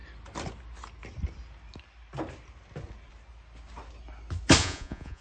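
A travel trailer's entry door and screen-door latch being worked as someone steps in: scattered clicks and knocks, the loudest a sharp knock about four and a half seconds in.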